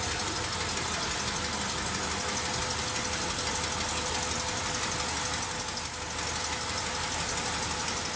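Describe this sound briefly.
Engine of a 1962 Chevrolet Impala convertible running at idle as the car creeps past close by at walking pace, steady and loud.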